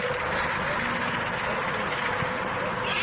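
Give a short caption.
Open-air ambience with faint distant voices.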